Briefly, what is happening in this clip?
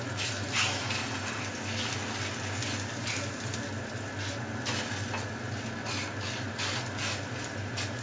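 Flatbread dough for an egg roll sizzling in a little oil in a hot flat pan, with occasional clicks and scrapes from a metal spatula, over a steady low hum.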